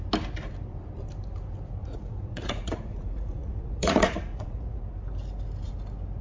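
Spoon clinking and scraping against a small stainless steel bowl, several separate strokes, the loudest about four seconds in.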